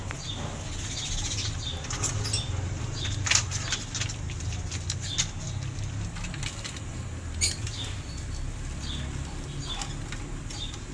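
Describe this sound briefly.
Kittens scrambling about on a plastic sheet and a plastic crate: an irregular crinkling rustle with scattered sharp clicks and taps of claws and paws on plastic, over a low steady rumble.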